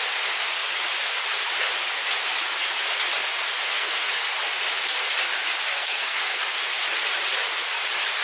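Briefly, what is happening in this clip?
Steady rain, an even hiss, with now and then a single louder drop landing close by.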